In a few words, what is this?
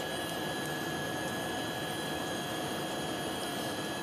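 engine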